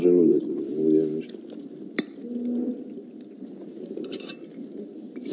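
Cutlery clinking and tapping on plates as people eat: a sharp clink about two seconds in, a few quick clicks a couple of seconds later, and a louder clatter near the end.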